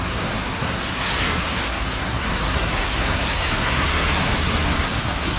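Heavy rain falling steadily, with a low rumble underneath; it swells a little past the middle.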